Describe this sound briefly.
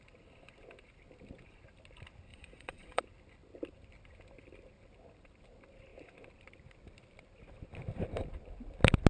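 Muffled underwater sound picked up by a submerged camera: scattered sharp clicks and recurring bursts of water noise.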